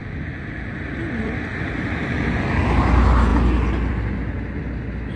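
A car driving past: a noise that builds to its loudest about three seconds in, with a low rumble underneath, then fades away.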